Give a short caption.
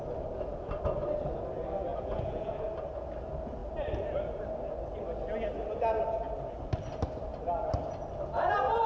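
Echoing sounds of an indoor small-sided football game in a large hall: players calling out and the occasional thud of the ball being kicked.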